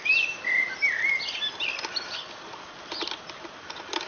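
Small birds chirping and calling in quick, gliding notes, then a few light clicks as a rubber battery strap with a metal hook is worked into place around a motorcycle battery.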